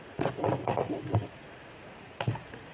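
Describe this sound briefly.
Handling noise of craft work on a wooden table.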